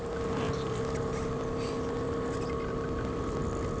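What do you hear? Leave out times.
Small outboard motor on an inflatable boat running steadily at trolling speed: an even hum with a steady tone, over a constant rush of water and wind.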